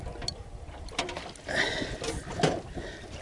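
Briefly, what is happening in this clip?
Spinning reel being wound in against a hooked fish, with short clicks over a steady low rumble of wind and water around the boat.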